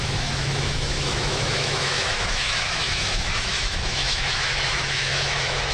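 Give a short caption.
Jet airliner engines running loudly as the aircraft comes in to land, with a faint whine slowly dropping in pitch.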